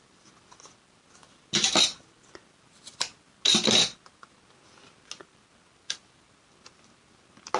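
Scissors snipping through ribbon twice, about one and a half seconds in and again about three and a half seconds in, the second cut the louder, with a few faint handling ticks between.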